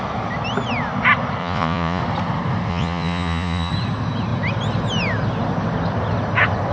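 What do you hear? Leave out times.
A handler's whistled herding commands to a working sheepdog.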